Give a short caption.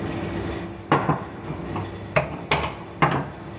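Heavy stone dizi pots knocking against a steel counter and each other as they are picked up and set down in rows, in several quick clusters of knocks. A steady low machine hum runs under most of it.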